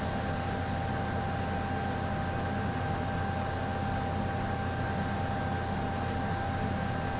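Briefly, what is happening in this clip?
Caustic soda granules tipped from a container into a small cup on a weighing scale.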